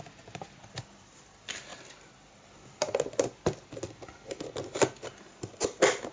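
Handling noise: scattered light clicks and knocks as a hatchling's container and perch are moved about on a tabletop, sparse at first and busier and louder in the second half.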